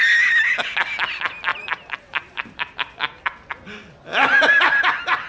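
A man laughing hard in a film clip: a high drawn-out whoop, then a rapid cackle of short bursts, about six a second, and a second high whoop about four seconds in before more cackling.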